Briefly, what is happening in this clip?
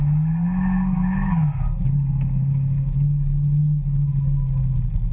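Car engine revving up and down during a drift, heard from inside the cabin.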